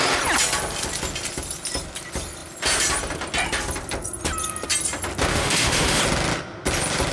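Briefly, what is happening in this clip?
Movie-soundtrack gunfire.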